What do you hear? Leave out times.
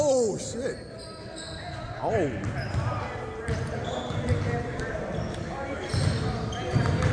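A basketball being dribbled and bounced on a hardwood gym floor during a pickup game, with sneakers squeaking briefly a few times, in a large echoing gym.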